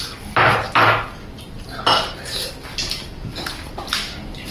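Chopsticks clicking and scraping against a white porcelain rice bowl while food is shovelled from it: two sharp clinks about half a second in, another a second later, then fainter taps.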